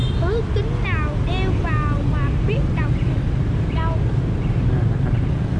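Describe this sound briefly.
Steady low rumble of city street traffic, with voices talking over it.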